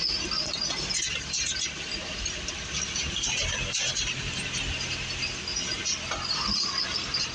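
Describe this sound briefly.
Mazda T4100 mini truck's engine running with a steady low hum, heard from inside the cab while the truck moves, with scattered light rattles and clicks from the cab.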